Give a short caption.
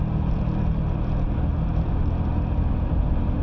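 BMW 330i ZHP's straight-six engine running under load at track speed, its pitch held fairly steady, with wind and road noise.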